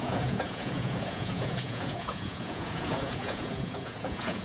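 Steady rumble of a small boat at sea: its Suzuki outboard motor running, mixed with wind and water noise.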